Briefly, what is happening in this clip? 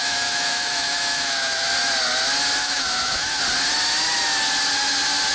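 FPV quadcopter's brushless motors and propellers whining loudly and steadily.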